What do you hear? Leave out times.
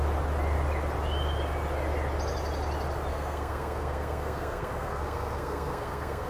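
Freight train rumbling away into the distance.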